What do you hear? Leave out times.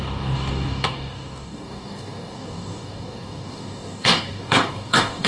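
Repeated chopping with a blade.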